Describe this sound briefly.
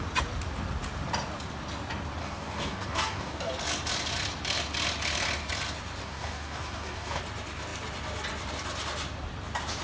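Steady low rumble of idling work-truck engines, with scattered knocks and clanks from the crew dismantling a railway level crossing.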